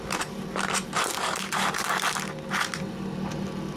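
A kitchen knife crunching and crackling through half-baked, egg-glazed puff pastry, cut right down to the bottom of the paper-lined tin. There are several short rasping strokes over the first three seconds, then it goes quieter.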